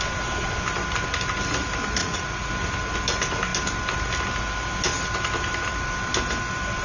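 Computer keyboard keys clicking irregularly as a short text message is typed, over a faint steady high hum.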